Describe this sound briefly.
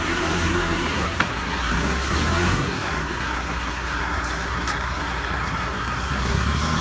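John Deere 310J backhoe loader's diesel engine running under load, its speed rising and falling as the operator works the backhoe arm and loader bucket to push the machine out of deep mud.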